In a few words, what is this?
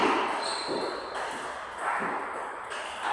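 knocks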